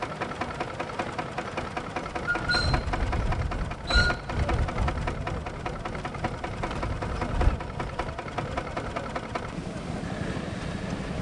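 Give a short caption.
Miniature steam traction engine running with a steady rhythmic beat, and three short toots of a steam whistle.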